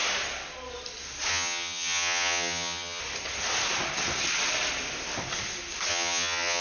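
Willow rods swishing and rustling against each other as they are woven into a hurdle, coming in several long surges of hissing rustle, one starting sharply near the end.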